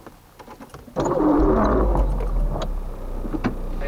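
Car engine starting about a second in, after a few faint clicks, then settling to a steady idle.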